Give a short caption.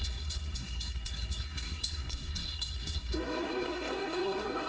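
Union Pacific freight locomotive's multi-note air horn sounding two long blasts for a grade crossing.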